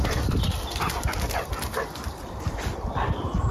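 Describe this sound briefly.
Dawn chorus.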